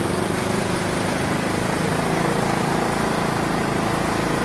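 A crowd of small motorcycles and scooters revving and pulling away together, their engines rising in pitch. The sound cuts off suddenly near the end.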